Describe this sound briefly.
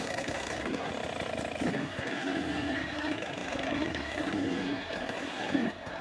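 KTM 300 TPI two-stroke dirt bike engine revving in repeated bursts, the pitch rising and falling several times, as the bike is ridden over logs.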